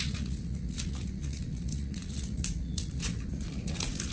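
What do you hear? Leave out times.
Small clear plastic bag of diamond-painting drills crinkling and crackling irregularly as fingers handle and fold it.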